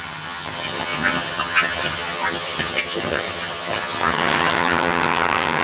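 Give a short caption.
Water running or being poured, with scattered small clicks and knocks.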